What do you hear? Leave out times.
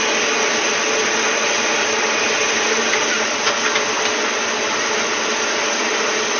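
CNC automatic lathe running steadily: a continuous mechanical whir and hiss from the spinning spindle and chuck, with cutting oil streaming over the work.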